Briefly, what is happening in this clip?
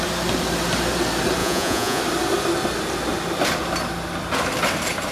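A SEPTA Kawasaki light rail trolley running on street track, its wheels and motors growing louder as it passes close.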